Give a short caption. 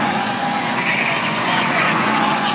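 Go-kart engines running as the karts circle the track.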